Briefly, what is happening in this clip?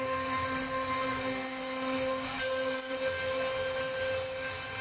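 CNC router spindle whining at a steady high speed while its bit carves a relief pattern into a wooden door panel, with the rough rasp of the cutter in the wood underneath.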